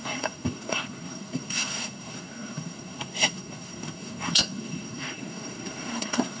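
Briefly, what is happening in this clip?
A kelpie digging in a sand-filled plastic tub: scattered scratching and scrabbling of paws in the sand and against the tub.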